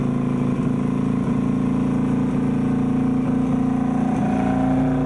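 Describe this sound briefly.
Turbocharged 2006 Harley-Davidson Screamin' Eagle V-Rod V-twin running under load on a chassis dyno. It is held at steady engine speeds.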